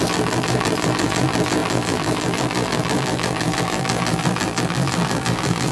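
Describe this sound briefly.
CNY portable computerized embroidery machine stitching out a test design. Its needle bar runs in a fast, steady, even rhythm without pause.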